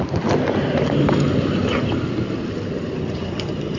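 A car passing along the street, its running sound swelling early on and then slowly fading, with a few light footsteps on the road.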